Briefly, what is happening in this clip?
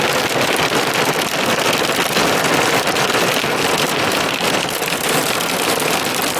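Small hail mixed with rain pelting a car's body: a dense, steady clatter of countless small impacts.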